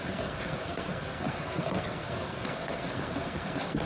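Five sharp soft knocks, about one a second, over a faint steady hum.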